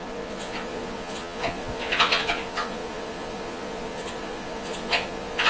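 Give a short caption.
Computer keyboard keystrokes in a few short, sparse groups of clicks, over a steady faint hum.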